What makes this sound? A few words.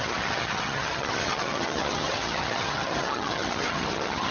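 ocean waves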